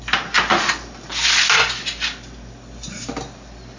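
A spatula scraping and clanking against a stainless steel mixing bowl in a few short bursts; the loudest comes a little before halfway.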